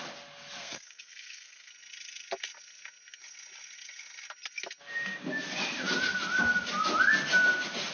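A man whistling a tune, starting about halfway through, over the scratchy rubbing of a hand-held Scotch-Brite abrasive pad scuffing the steel wheel well before primer.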